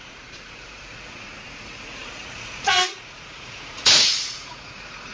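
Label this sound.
vehicle horn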